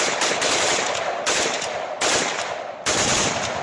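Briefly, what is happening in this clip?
AK-74 rifle in 5.45×39 fired in rapid strings, the shots running together.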